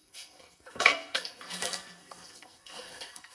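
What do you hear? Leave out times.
Hash brown fries tipped out of a plastic-coated air fryer basket onto a ceramic plate: a string of clattering knocks and scrapes.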